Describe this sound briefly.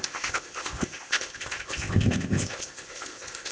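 Dogs panting in quick, rhythmic breaths.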